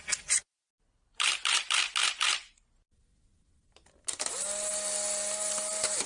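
Camera shutter clicks: three quick clicks, then a run of five a moment later. Near the end comes a steady mechanical whir of about two seconds that starts with a click and cuts off suddenly.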